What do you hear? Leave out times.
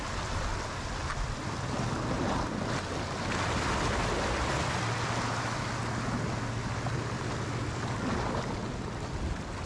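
Sea waves washing, with wind buffeting the microphone; the noise swells and eases without a break.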